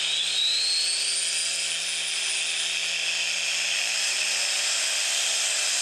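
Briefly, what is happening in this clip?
Turbocharged diesel engine of a John Deere limited pro stock pulling tractor at full throttle, dragging the weight sled.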